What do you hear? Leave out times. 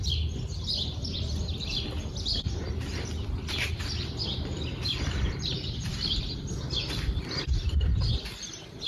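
Domestic chickens clucking faintly, with small birds chirping steadily throughout.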